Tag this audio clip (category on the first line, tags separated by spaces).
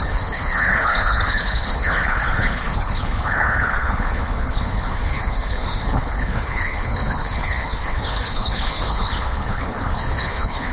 Soundscapes > Nature
soundscape nature meadow alice-holt-forest phenological-recording natural-soundscape raspberry-pi field-recording